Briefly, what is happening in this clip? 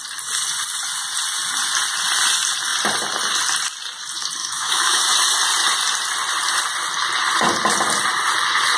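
Pieces of boiled cassava frying in oil in a small frying pan: a steady sizzling hiss, with a few light taps of a fork against the pan.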